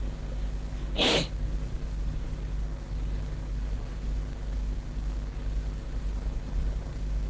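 A single short, breathy burst from a person, about a second in, over a steady low hum and hiss.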